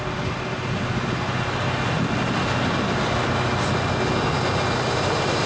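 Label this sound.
freight train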